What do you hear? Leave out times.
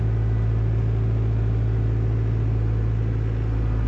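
Diesel engine of heavy demolition equipment running steadily at a low, even note, its pitch shifting slightly a few times.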